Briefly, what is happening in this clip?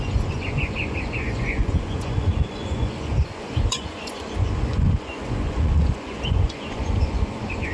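A metal ladle scooping curry in a large metal kadhai, with a few sharp clinks of metal on metal, over an uneven low rumble of wind on the microphone.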